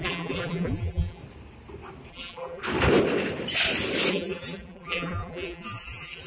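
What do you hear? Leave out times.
Heavy vehicles running around a ferry dock.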